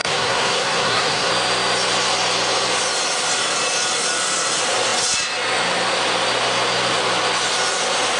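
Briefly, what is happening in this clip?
Table saw running and cutting a board on a crosscut sled.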